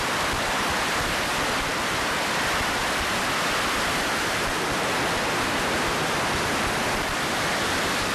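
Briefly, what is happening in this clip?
Beehive fireworks barrage: massed bottle rockets firing at once make a dense, continuous hissing rush.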